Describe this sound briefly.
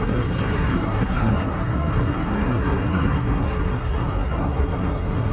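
Riding a motorcycle through city traffic: the engine runs steadily under wind and road noise.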